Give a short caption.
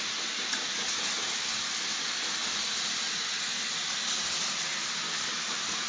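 Electric arc welding on steel.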